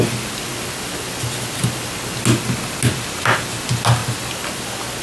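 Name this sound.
phone case clips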